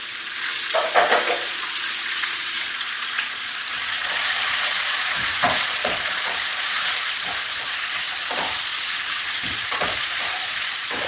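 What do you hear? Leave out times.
Sliced onions, green chillies and shallots sizzling in hot coconut oil in a non-stick wok.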